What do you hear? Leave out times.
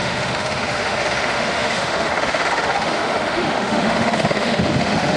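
Royal Navy Merlin HM.1 helicopter flying a display.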